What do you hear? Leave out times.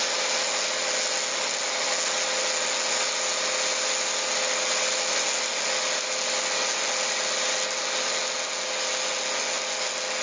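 CO2-shielded hard-wire MIG welding arc from a Lincoln Power MIG 300 in short-circuit transfer, arc control at +2.0 for a crisp, stiff arc, laying a cover pass.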